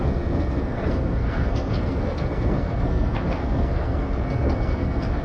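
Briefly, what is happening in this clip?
Heritage train running along the branch line: a steady heavy running noise.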